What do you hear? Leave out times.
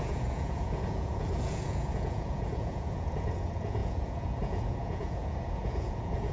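A freight train of enclosed car carrier wagons rolls past at speed.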